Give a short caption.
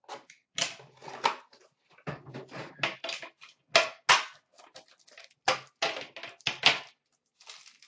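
Hockey card box packaging being torn open and handled by hand: irregular crinkling, ripping and clicking in short bursts with brief pauses.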